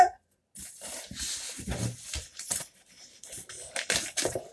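Cardboard mailer box being torn open and handled: a brief loud squeal at the very start as a strip is pulled away, then irregular rustling and scraping of the cardboard flaps being folded back.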